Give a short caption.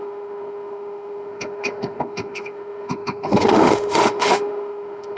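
Stick welding arc on aluminium with a 4043 aluminium rod: scattered crackles and pops as the arc is struck and sputters out.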